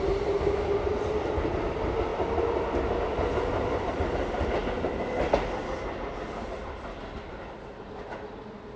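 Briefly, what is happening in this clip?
Keisei 3400 series electric train pulling away from the platform: its drive whine rises steadily in pitch as it accelerates, over the rumble and clack of the wheels.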